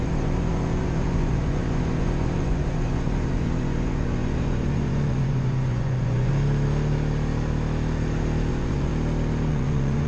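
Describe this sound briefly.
Polaris Sportsman ATV engine running steadily while riding.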